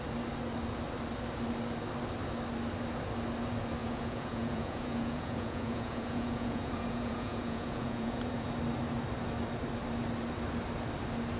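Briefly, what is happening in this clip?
Steady mechanical drone with a constant low hum, unchanging throughout.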